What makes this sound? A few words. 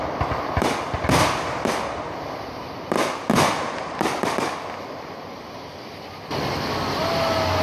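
fireworks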